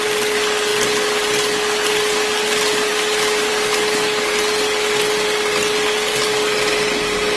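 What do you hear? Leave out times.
Electric hand mixer running at a steady speed, its beaters whipping a cream-based ice cream mix in a glass bowl into a foam. A steady motor hum and whir holds one pitch throughout.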